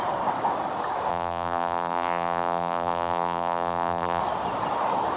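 Steady outdoor ambience by open water: an even background hiss with a few faint, brief high-pitched chirps.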